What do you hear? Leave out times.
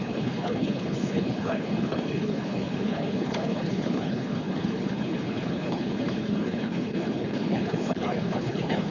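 Steady airliner cabin noise inside an Embraer 170 on approach: the General Electric CF34-8E turbofans and airflow make a constant low rush, with a faint steady high tone above it.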